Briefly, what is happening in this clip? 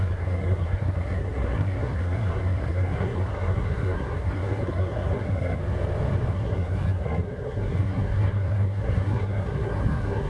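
Amtrak Illinois Zephyr passenger train running along the line, heard from inside the rear of the train: a steady low rumble of wheels on rail and car noise.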